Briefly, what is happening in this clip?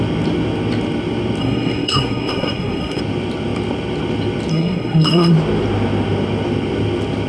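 Eating with the hand from a plate: wet, squishy chewing and mouth sounds and fingers working rice and fish, over a steady background hum.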